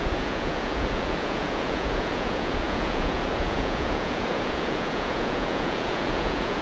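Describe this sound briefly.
Ocean surf breaking and washing up a sandy beach, a steady rushing wash.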